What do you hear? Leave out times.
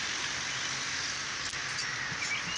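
Steady road traffic noise from cars on a town street.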